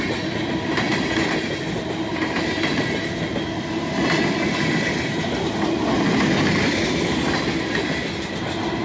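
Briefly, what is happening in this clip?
Norfolk Southern freight train's cars rolling past at close range: a steady rumble of steel wheels on the rails, with repeated clickety-clack as the wheels cross rail joints.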